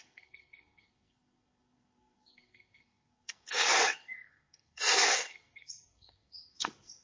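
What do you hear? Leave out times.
Pull-starting an Ogawa chainsaw: about eight short pulls on the recoil starter rope, in twos and threes with pauses between, and the engine does not start running. Birds chirp faintly between the pulls.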